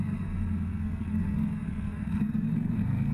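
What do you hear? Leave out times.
KTM 1290 Super Duke GT's V-twin engine heard from on board at track pace.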